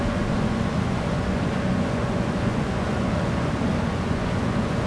Soundscapes > Urban
AMBNaut-Summer Fort Morgan Ferry Stern Engines Afternoon QCF Gulf Shores Alabama Zoom H1n
Near the stern of the ferry between Dauphin Island and Fort Morgan, Alabama. Summer late afternoon, engines, seagulls, wind.
ferry, engine, ship, diesel, field-recording